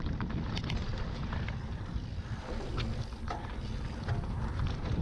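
Wind buffeting the camera microphone and knobby mountain-bike tyres rolling fast over a dirt trail, with scattered clicks and rattles from the bike over bumps.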